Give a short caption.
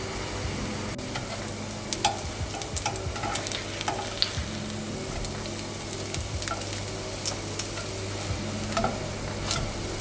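Breaded chicken patties frying in shallow oil in a nonstick pan, a steady sizzle with small crackles. A slotted spatula scrapes and taps against the pan several times as the patties are flipped.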